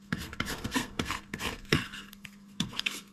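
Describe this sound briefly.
A burnishing tool rubbed firmly back and forth over transfer tape laid on self-adhesive vinyl, a string of short scratchy strokes. The burnishing presses the vinyl onto the transfer tape so that it lifts off its backing cleanly.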